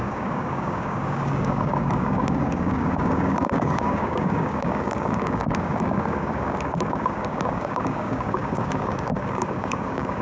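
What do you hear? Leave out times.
Kawasaki KLE 250 motorcycle riding in heavy rain: the engine runs under a steady wash of rain and road noise.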